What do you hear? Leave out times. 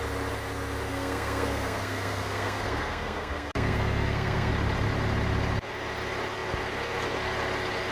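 Crane truck's engine running steadily to drive its Palfinger loader crane's hydraulics.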